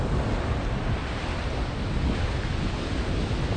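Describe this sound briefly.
Surf washing onto a sandy beach, steady and unbroken, with wind buffeting the microphone as a constant low rumble.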